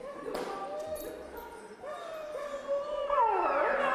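A dog whining in long, wavering, high notes, louder and more varied near the end: the excited whining of a dog straining to reach its handler when called.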